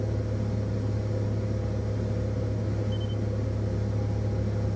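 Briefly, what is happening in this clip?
Small plane's engine droning steadily in flight, heard from inside the cabin.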